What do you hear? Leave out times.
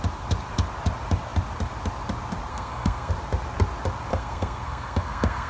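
Paintbrush stippling paint onto a stencil.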